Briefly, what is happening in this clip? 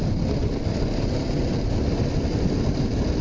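Ural Turist motorcycle's flat-twin engine running steadily while riding along a dirt track.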